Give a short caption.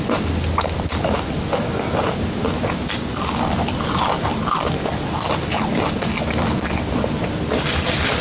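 Close-miked crunching and chewing of seasoned french fries, a quick run of irregular bites and mouth clicks.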